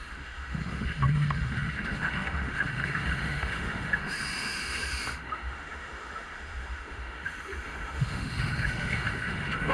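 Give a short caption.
A scuba diver breathing through a regulator underwater.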